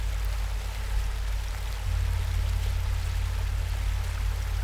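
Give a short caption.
Seawater washing and foaming over the edge of a granite breakwater: a steady rushing splash over a deep low rumble.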